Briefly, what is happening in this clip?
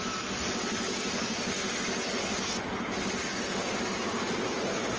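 Compressed-air spray gun hissing as paint is sprayed, in long bursts while the trigger is held, cut off briefly about half a dozen times when it is released.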